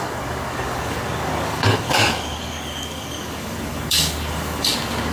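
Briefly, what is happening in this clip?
A few sharp clinks and knocks of a metal ladle and utensils against a ceramic bowl and the cooking pot.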